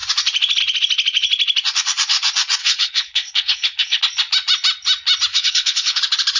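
Greater green leafbird (cucak ijo) singing a fast, unbroken run of sharp chattering notes, about ten a second.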